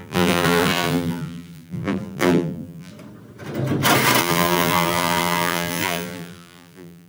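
Yellow cordless power tool running in short bursts against the sheet-metal pickup bed: a loud burst about half a second in, a sharp metal clank at about two and a half seconds, and a steadier two-second run from about four seconds in.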